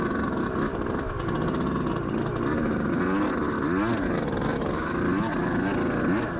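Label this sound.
dirt bike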